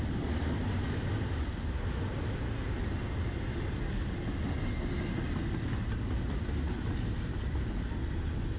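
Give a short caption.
Double-stack container freight train rolling past, a steady loud rumble with the clatter of wagon wheels over the rails.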